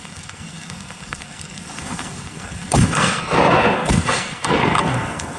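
Two shotgun shots about a second apart.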